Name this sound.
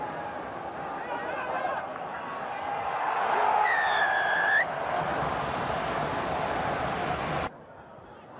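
stadium crowd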